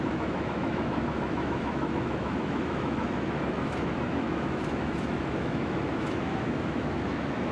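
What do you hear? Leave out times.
Link-Belt 330LX tracked excavator's diesel engine running steadily under hydraulic load as it digs and moves dirt.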